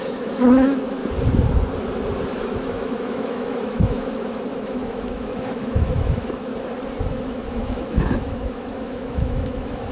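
Honeybees buzzing steadily over the opened hive's frames, a continuous hum, with a few low thumps along the way.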